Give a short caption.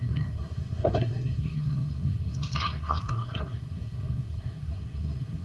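Milkshake being poured from a jug into glasses, with faint liquid sounds and scattered clinks and knocks of glass.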